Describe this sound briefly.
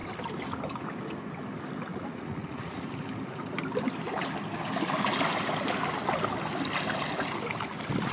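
Water washing and lapping in a steady rushing noise that swells now and then, with no clear engine tone.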